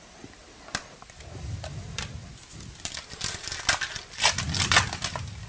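Foil trading-card pack wrapper being torn open and peeled off the cards: faint crinkling and crackling with small clicks, starting about half a second in and busiest in the second half.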